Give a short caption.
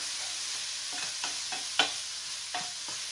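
Wooden spatula stirring and scraping a grated-coconut and jaggery filling with cashews and raisins in a nonstick frying pan, in irregular scrapes and taps over a steady soft sizzle as the jaggery syrup cooks down.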